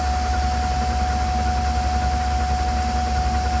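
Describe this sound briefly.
Ram pickup's diesel engine being cranked by its starter on a weak battery in deep cold, turning over steadily with a constant whine but not catching.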